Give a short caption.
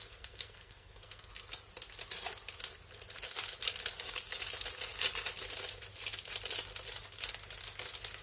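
A clear cellophane packet crinkling and crackling as hands handle it and work it open to slide out a card of paper clips.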